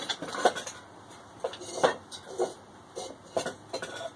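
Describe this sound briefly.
Metal parts and tools clinking, knocking and scraping as they are handled on a cluttered workbench.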